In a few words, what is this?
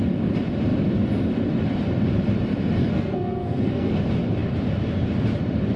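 freight train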